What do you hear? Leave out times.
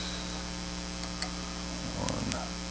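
Steady electrical mains hum.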